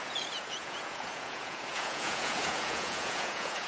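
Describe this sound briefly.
Ocean surf.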